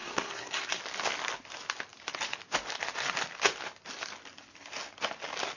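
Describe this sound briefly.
Plastic mailer bag crinkling and rustling with irregular crackles as it is pressed flat and cut open along its edge.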